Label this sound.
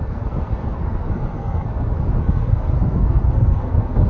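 wind noise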